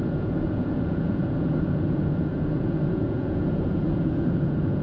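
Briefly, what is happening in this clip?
Cabin noise of a Boeing 767-400ER in its climb: the GE CF6-80C2B7F turbofans and the airflow give a loud, steady roar with a few steady hums in it.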